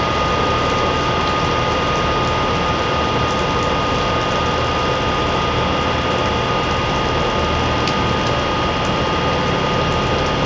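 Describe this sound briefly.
Stationary electric metro train idling, a steady hum and hiss with a constant high whine from its auxiliary equipment.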